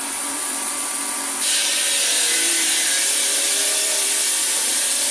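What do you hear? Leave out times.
Water-cooled circular saw cutting marble: a steady high-pitched whine over a harsh grinding hiss.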